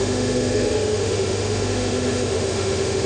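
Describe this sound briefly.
Power rock saw with a diamond blade cutting through an agate, a steady hissing grind.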